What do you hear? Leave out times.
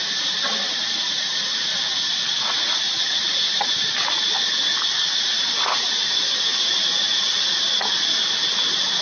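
Steady high-pitched insect drone in the forest.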